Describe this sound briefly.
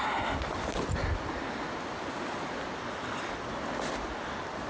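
A hiker pushing through brush and downed wood, with a steady rustle.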